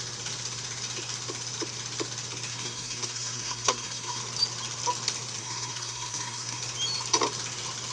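Steady heavy rain over a constant low hum, a film soundtrack picked up off a television's speakers. About seven seconds in come a few sharp knocks.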